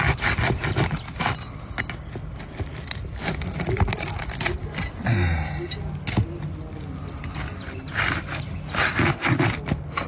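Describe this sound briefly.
Flat steel pry bar scraping and clicking against asphalt shingles as it is worked under a tab to break the seal and lift it, in irregular clicks and scrapes throughout. The shingle is already losing its structural integrity.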